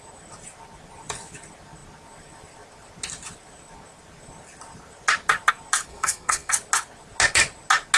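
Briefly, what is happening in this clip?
A plastic spoon rubbed quickly back and forth over paper, burnishing a stamped coin.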